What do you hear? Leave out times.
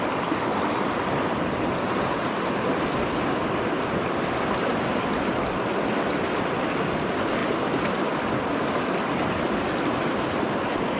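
Fast, high river water rushing over rocks and riffles: a loud, steady wash with a few faint clicks.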